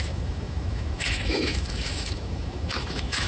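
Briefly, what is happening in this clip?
A few faint clicks and rustles from a bow saw being handled and laid down on the ground, with near silence between them.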